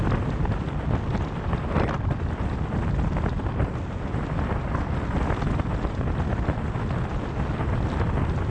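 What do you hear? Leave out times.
Steady low rumble of wind and tyre noise from a car driving at speed on a highway, with wind buffeting the microphone.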